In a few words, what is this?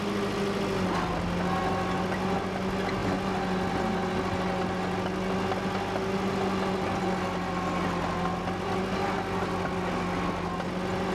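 bulldozer engine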